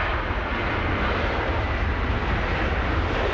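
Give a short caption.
Boeing 737-800's twin CFM56-7B turbofan engines at takeoff thrust during the takeoff roll on a wet runway: a steady rush of jet noise with a whine of fan tones. It grows louder.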